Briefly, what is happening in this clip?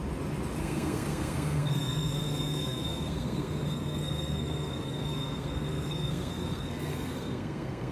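Enoden train on the Enoshima Electric Railway approaching and drawing into a station, its rumble growing louder as it arrives.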